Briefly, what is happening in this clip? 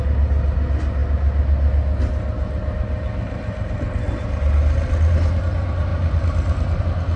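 Belgrano Norte commuter train's diesel locomotive pulling out.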